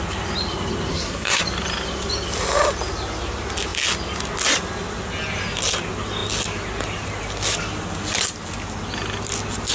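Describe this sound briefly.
Knife cutting up a whole plucked chicken on a wooden log chopping block: a dozen or so short, irregular scrapes and knocks of the blade on flesh and wood.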